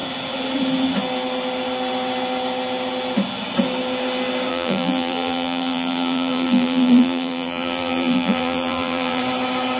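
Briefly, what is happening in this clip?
A CNC router's spindle running with a steady high whine while a fine bit carves circular inlay cuts into a block of wood. The tone wavers briefly and irregularly as the cutter moves through the wood.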